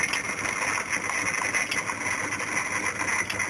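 Myford lathe running slowly, winding fine magnet wire onto a magneto armature coil: a steady mechanical whir with a sharp tick about every second and a half.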